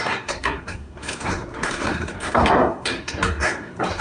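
Half-inch ratchet wrench clicking in short strokes with small metal knocks as a nut and bolt on the buoy's steel bracket are tightened snug.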